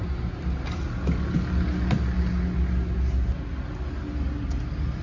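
Light clicks and taps as a laptop is opened and handled, with a few sharper knocks in the first couple of seconds, over a steady low rumble.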